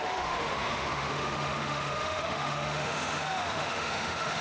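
A trial truck's diesel engine running hard under heavy load as the truck struggles through a deep ditch, with a high whine that slowly rises in pitch.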